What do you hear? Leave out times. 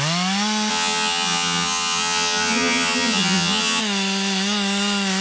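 Stihl chainsaw cutting through a large tulip poplar trunk at full throttle, its pitch wavering slightly under load.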